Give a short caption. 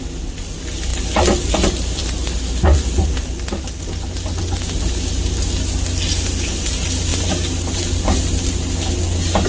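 Onions, garlic and green chili sizzling as they fry in oil in a wide, shallow metal pan, stirred with a silicone spatula that clicks and scrapes against the pan now and then.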